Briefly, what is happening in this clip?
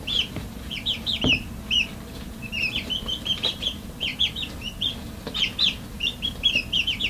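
Young chickens peeping and chirping in quick runs of short high calls, with a few brief pauses. A few dull knocks sound in between.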